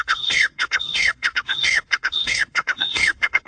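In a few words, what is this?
gray francolin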